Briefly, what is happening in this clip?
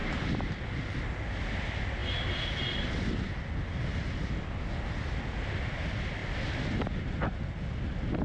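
Heavy wind noise buffeting the microphone of an inline speedskater racing at speed.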